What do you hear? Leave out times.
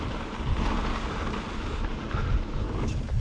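A mountain bike descending a dirt trail: tyres rumbling over the ground, the bike rattling over bumps, and wind rushing over the microphone, with a few sharper knocks along the way.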